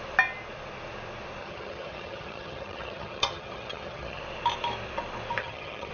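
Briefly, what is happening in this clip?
Metal spoon and bowl clinking against a metal pressure cooker pot while spice powder is tipped onto meat and stirred in: a few sharp clinks.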